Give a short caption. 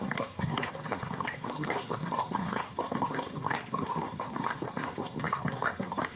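Aquarium air bubbler gurgling in the tank water: a steady, dense stream of bubbles popping and glugging.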